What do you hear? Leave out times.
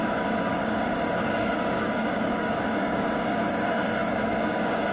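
Machinery on a moored ship running with a steady, unchanging hum.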